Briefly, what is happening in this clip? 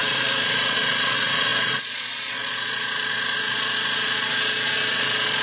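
Small battery-powered electric air compressor inside the boat's prop boiler, running steadily as it builds up air pressure for the steam whistle.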